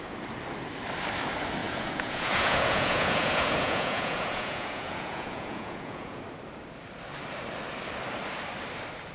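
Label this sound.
ocean waves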